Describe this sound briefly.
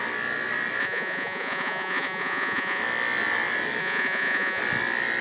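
Handheld electric dog clippers running with a steady buzz as they clip the fur on a miniature schnauzer's head.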